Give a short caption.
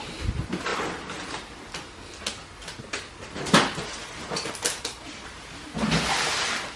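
Intermittent knocks and clatter of objects being handled.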